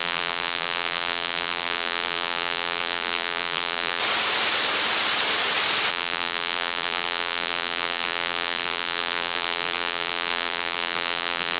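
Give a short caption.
Radial engine of a Spirit of St. Louis replica running steadily on the ground, heard as a loud, even rush of propeller and exhaust noise over a faint low hum.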